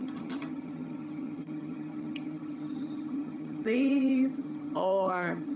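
A woman's voice making two short wordless sounds of enjoyment while tasting food, about three and a half and four and a half seconds in, over a steady low electrical hum with a few faint clicks near the start.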